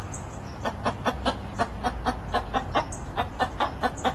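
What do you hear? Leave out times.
Rhode Island Red hens clucking on and on in short, quick notes that come in clusters.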